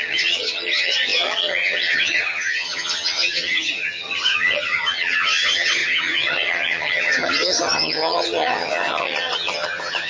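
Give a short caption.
Many caged white-rumped shamas (murai batu) singing at once in a dense, overlapping stream of chirps, trills and warbles.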